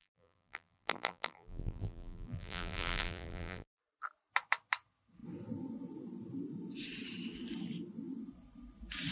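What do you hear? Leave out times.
A metal spatula scraping and crumbling pressed blush powder out of a plastic compact: a string of short crunching, scraping sounds, broken up by a few quick runs of sharp clicks.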